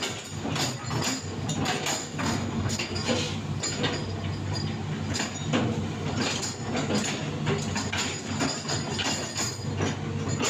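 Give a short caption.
Hitachi ZX210F-5G hydraulic excavator working: its diesel engine runs with a steady low hum under frequent sharp metallic clanks and clinks.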